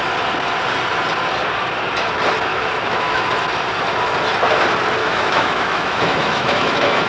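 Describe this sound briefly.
Hydraulic demolition excavator tearing into a brick building: a continuous din of crunching, scraping masonry and timber over the machine's running engine, with frequent crashes of falling debris.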